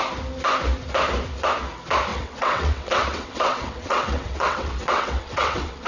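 Skipping rope slapping a foam judo mat and bare feet landing on it in a steady rhythm, about two beats a second, each a sharp slap over a dull thud.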